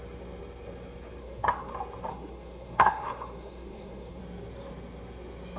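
A few brief knocks and clicks from hands handling the thread and gear at the work bench: a short cluster about one and a half seconds in and a sharper knock about three seconds in, over a steady low hum.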